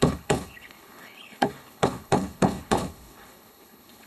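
Chisel being struck with sharp blows as it chops waste wood out of a dovetail housing in a timber beam: three quick knocks, a pause of about a second, then five more at about three a second, stopping a little after halfway.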